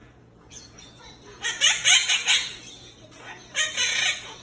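Quaker parrot (monk parakeet) making a quick run of short, loud chirps and squawks about one and a half seconds in, then a second burst near the end.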